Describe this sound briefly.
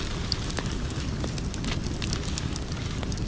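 Wood fire crackling, with frequent sharp pops and snaps over a steady low rumble.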